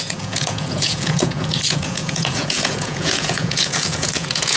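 Plastic shrink wrap being picked at and torn off a Blu-ray SteelBook case by fingers: irregular crinkling and crackling.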